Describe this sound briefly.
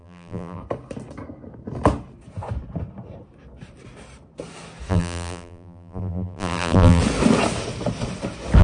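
An air fryer being unboxed: cardboard packing is handled and the fryer's wrapping rustles in stretches.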